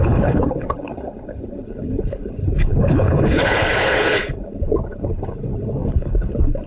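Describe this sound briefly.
A scuba diver breathing through a regulator underwater.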